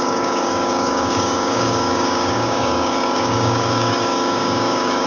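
A steady machine hum, several even tones held level, over a faint hiss.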